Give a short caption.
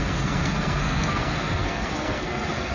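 An articulated Mercedes-Benz Citaro city bus driving past.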